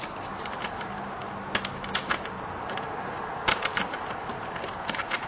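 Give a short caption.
Scattered sharp clicks and knocks from a small plastic fan being handled against its wooden mounting board, in small clusters, over a steady hiss.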